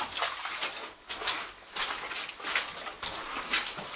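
Footsteps walking along a mine tunnel floor: an irregular run of scuffs and crunches, two or three steps a second.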